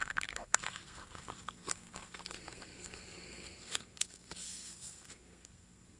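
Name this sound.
face mask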